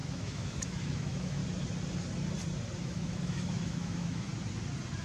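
Steady low background rumble, like a motor running at a distance, with two faint clicks about a half and two and a half seconds in.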